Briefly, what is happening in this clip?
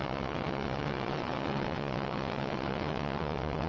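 Onboard sound of a radio-controlled model aeroplane in flight: a loud, steady rush of air over the camera microphone.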